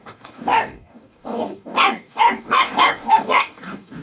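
Puppies barking: a run of about eight short barks that come faster in the second half.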